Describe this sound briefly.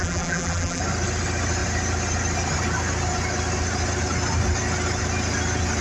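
Steady road and engine noise heard from inside the cabin of a car cruising at highway speed, a constant low rumble with no changes.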